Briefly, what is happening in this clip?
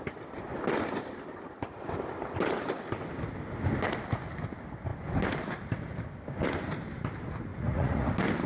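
Aerial fireworks bursting in a continuous barrage.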